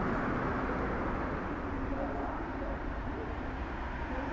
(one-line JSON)
{"title": "Meljska cesta, Maribor, Slovenia - corners for one minute", "date": "2012-08-20 18:59:00", "description": "one minute for this corner: Meljska cesta", "latitude": "46.56", "longitude": "15.66", "altitude": "269", "timezone": "Europe/Ljubljana"}